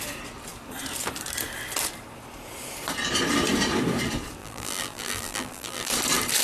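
Trading cards and their packaging handled on a tabletop: a few sharp clicks early, a muffled low sound midway, then a loud burst of rustling and crinkling near the end.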